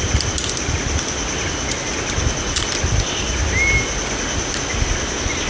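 Outdoor ambience: a steady high insect drone over an uneven low rumble, with a bird giving a short upslurred whistle about three and a half seconds in and again near the end.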